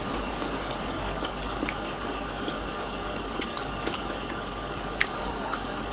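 A person chewing a bite of kora pak sandesh, a firm-cooked Bengali milk sweet, close to the microphone: soft wet mouth sounds with scattered small clicks and smacks.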